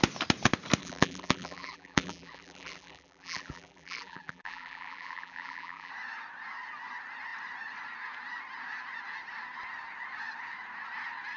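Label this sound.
snow goose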